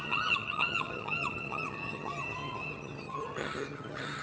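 A gull calling a long series of arched yelping notes, about two to three a second, that slow and fade, followed near the end by two harsh squawks from another bird.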